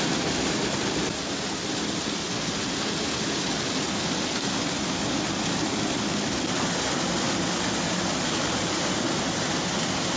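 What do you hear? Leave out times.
Small waterfall spilling over a concrete ledge into a rocky pool: a steady rush of falling and splashing water.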